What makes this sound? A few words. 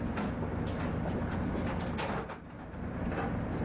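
intake manifold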